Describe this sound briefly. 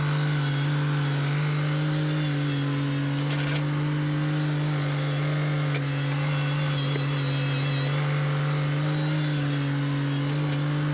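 Kubota BX subcompact tractor's three-cylinder diesel engine running steadily while the front loader works a stump bucket under a tree root. Its pitch dips slightly now and then as the engine takes load.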